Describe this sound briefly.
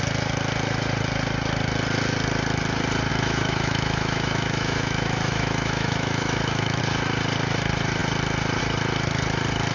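Planet Jr tractor's engine running steadily while the tractor cultivates a crop row.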